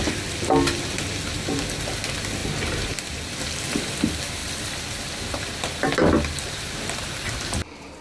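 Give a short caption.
Food sizzling in a hot pan while being stirred, with scrapes and clicks of a utensil against the pan.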